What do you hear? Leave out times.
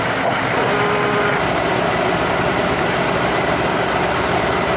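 Off-road 4x4 vehicle engines idling steadily.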